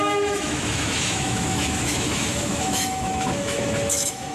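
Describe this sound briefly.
KAI diesel locomotive running light, passing slowly with its engine rumbling.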